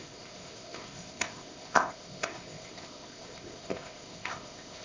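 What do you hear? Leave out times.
Metal spoon stirring a thick chicken heart curry in a metal kadai: irregular sharp clinks and scrapes of the spoon against the pan, about a dozen, over a faint steady sizzle.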